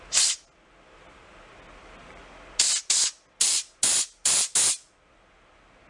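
Compressed-air blow gun hissing in short blasts into a carburetor's fuel passage to push the float needle seat seal out: one blast about half a second in, then six quick blasts in a row a couple of seconds later.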